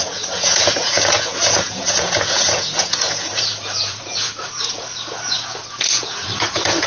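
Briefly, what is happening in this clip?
Phillips screwdriver turning screws out of a metal detector's plastic control box: small irregular clicks and scrapes of the bit and screws.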